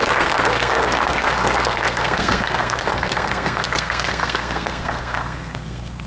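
Applause from a crowd greeting the rocket's upper-stage ignition: many hands clapping, fading away over about six seconds to near silence.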